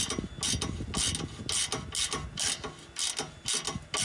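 Hand socket ratchet clicking in short repeated strokes, about two a second, as the spring-loaded bolts on an exhaust flexi-pipe flange joint are wound up.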